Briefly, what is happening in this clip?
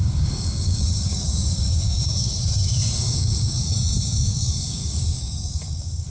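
Low rumble of wind on the microphone during a walk.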